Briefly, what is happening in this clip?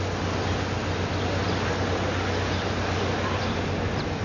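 Steady low hum of the steamship ALPENA's machinery running while she lies in the lock, over a constant outdoor background noise.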